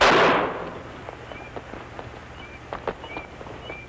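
Starter pistol fired once to start a race: a single sharp crack with a short fading tail, followed by faint scattered taps.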